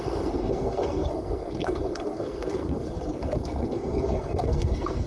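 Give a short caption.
Choppy floodwater lapping and sloshing against a small boat in the wind, a steady low wash with a few faint knocks.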